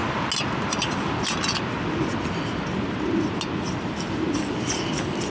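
A few light, sharp clicks and taps from handling a gas canister and fitting it to a camping stove's fuel-line connector, over a steady low background hiss.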